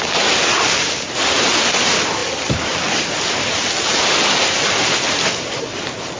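Dry leaves rustling and crunching as a person crawls out through a leaf-stuffed debris hut, swelling about half a second in and again around four and a half seconds in, with a few sharp snaps of twigs.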